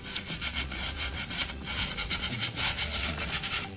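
Fine sandpaper rubbed by hand along the edges and corners of an MDF board, in quick back-and-forth rasping strokes, to knock off the rough edges.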